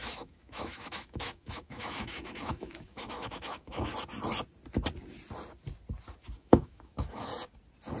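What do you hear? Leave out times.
Felt-tip marker writing on a paper card.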